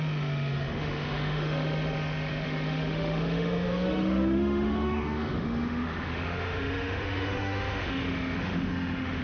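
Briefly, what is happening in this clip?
Yamaha YZF-R1 inline-four engine on a fast track lap.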